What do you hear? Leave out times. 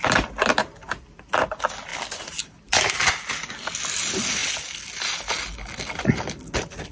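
Small clear plastic bag of diamond painting drills crinkling and rustling as it is handled and emptied into a small plastic storage bottle, with scattered light plastic clicks.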